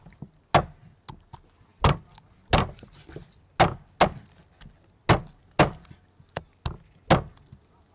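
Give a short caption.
Meat cleaver chopping a whole chicken through the bone on a thick wooden chopping block.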